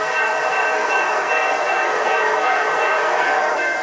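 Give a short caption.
Norfolk Southern GE Dash 9 (D9-40CW) locomotive's air horn sounding the grade-crossing signal as it approaches: two long blasts, a short one, and a final long one. After the last blast the train's rumble continues as the autorack cars pass.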